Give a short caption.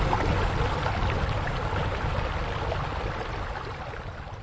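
Steady sound of running, splashing water from pool fountains and spillways.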